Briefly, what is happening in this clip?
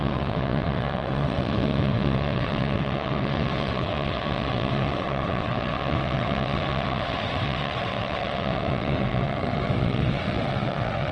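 Departing airliner's engines at high power, a steady loud rush of engine noise.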